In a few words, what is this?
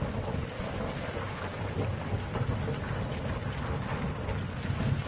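roller coaster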